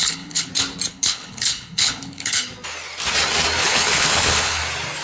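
A hand scraper scratching along a plaster seam on a wall in short quick strokes, about three or four a second. About three seconds in, a rotary hammer with a chisel bit starts chipping plaster off the concrete wall with a steady rattling noise.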